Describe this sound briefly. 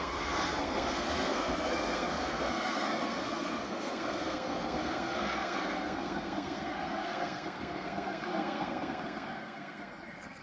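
Boeing 777-300ER's GE90 jet engines running loud during the landing rollout, a steady rushing roar with a faint high whine on top.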